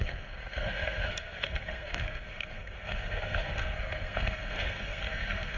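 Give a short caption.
Dog sled gliding over a snowy trail: the runners give a steady hiss and rumble on the snow, with scattered small clicks and knocks from the sled, and wind on the microphone.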